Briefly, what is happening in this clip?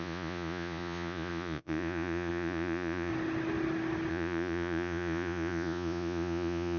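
Steady hum of industrial machinery at a paper slitter rewinder, with a constant mid-pitched drone over an even noise.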